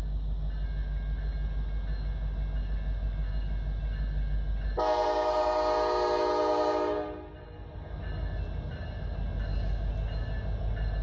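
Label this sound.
train horn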